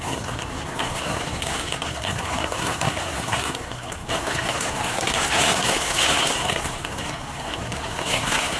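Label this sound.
rain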